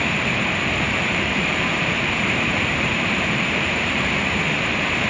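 A waterfall falling into a rocky pool: steady rushing water noise that holds an even level throughout.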